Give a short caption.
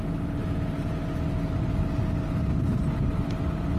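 Claas Lexion combine harvesters running while harvesting corn.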